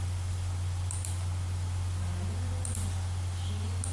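Computer mouse clicking: two quick pairs of sharp clicks, about a second in and again near three seconds, over a steady low electrical hum.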